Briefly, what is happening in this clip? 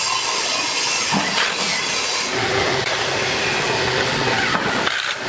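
Cordless Makita impact driver driving screws into pine pallet wood, running in repeated spells with short breaks between screws. One spell opens with a rising motor whine as the driver spins up.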